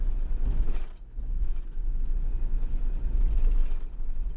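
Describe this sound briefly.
Camping car driving at road speed: a steady low rumble of engine and tyre noise.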